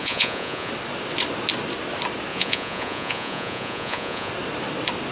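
Light, scattered clicks of a small machine screw and metal clamp parts being handled as the screw is started by hand into a drone's landing-gear clamp: a quick run of four at the start, then a few sparse ones, over quiet room tone.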